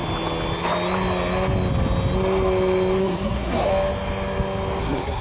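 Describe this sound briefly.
Electric motor and propeller of a 40-inch 3DHS Edge 540 RC aerobatic plane whining as it flies, the pitch sliding up and down with throttle changes and holding steady through a nose-up hover.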